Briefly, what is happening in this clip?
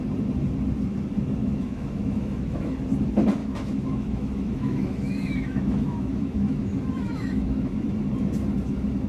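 A State Railway of Thailand sleeper train running, heard from inside the carriage: a steady low rumble of the moving train.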